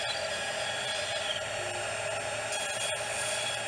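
CNC router spindle running with its bit cutting a profile through wood: a steady whine over an even cutting hiss.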